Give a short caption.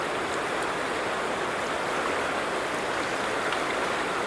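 River water running steadily past a gravel bank, an even wash of flowing-water noise. A few sharp clicks stand out.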